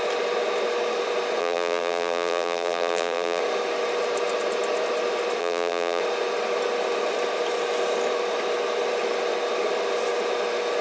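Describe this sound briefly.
Wagyu steak searing in a hot oiled skillet.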